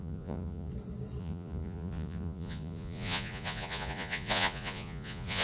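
A 1991 Fleer baseball card wax pack's wrapper crinkling and tearing open, a quick irregular run of crackles starting about three seconds in, over a low steady hum.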